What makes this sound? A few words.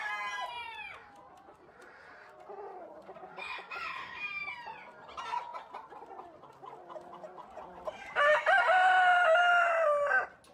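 chicken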